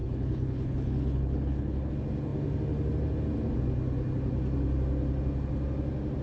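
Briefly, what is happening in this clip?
Mercedes-Benz Citaro G articulated bus with an OM906hLA six-cylinder diesel and ZF Ecomat automatic gearbox, heard from inside the passenger cabin while driving.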